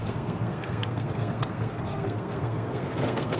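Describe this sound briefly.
Steady road and engine noise inside a moving car's cabin, heard through a camcorder microphone, with indistinct voices underneath.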